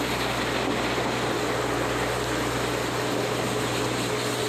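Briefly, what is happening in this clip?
Steam locomotive C58 239 working hard up the grade, its exhaust beats faintly pulsing through the steady rumble and rail noise of the coach it hauls.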